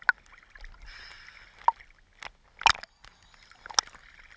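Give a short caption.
Small sea waves sloshing and slapping against a camera floating at the waterline: irregular sharp splashes and slaps.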